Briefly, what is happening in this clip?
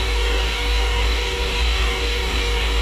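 Rans S-14 light aircraft's engine running steadily in level cruise, a constant drone with several held tones, under heavy wind rumble on the outside-mounted microphone.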